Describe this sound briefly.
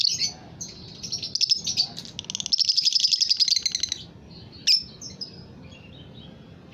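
A caged lovebird, by its plumage a Fischer's lovebird, chattering.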